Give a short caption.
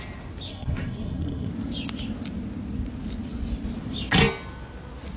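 Raw tiger shrimp being peeled by hand and set on a steel tray, with three sharp knocks of the tray.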